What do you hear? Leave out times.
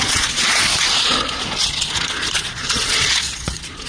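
Dry leaf litter and twigs rustling and crunching as a shed deer antler is lifted from the forest floor by hand.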